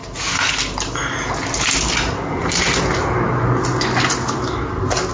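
Homemade slime being kneaded and squeezed in the hands: quiet squishing with a few small clicks and pops, the sharpest about one and a half seconds in.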